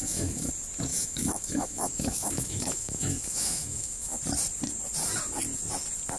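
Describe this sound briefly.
Pigs grunting.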